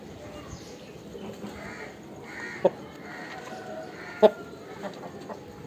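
Aseel rooster pecking at grain on hard dirt: two sharp taps, about three and four and a half seconds in, over faint soft bird calls.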